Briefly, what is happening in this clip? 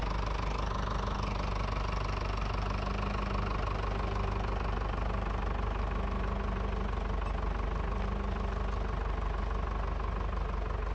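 Fordson Power Major's 3.6-litre four-cylinder diesel engine running steadily under load, pulling a three-furrow mounted plough through the soil.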